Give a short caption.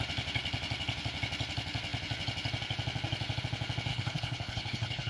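Small engine of a Howard garden tractor running steadily with a fast, even beat.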